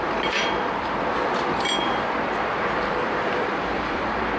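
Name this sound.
glass jar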